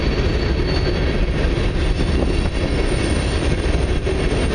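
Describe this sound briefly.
Freight train cars (centerbeam flatcars, covered hoppers, a tank car) rolling steadily past close by, a continuous rumble and clatter of steel wheels on rail.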